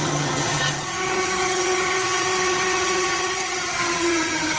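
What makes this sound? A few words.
woodworking machine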